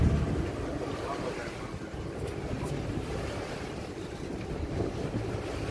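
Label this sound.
wind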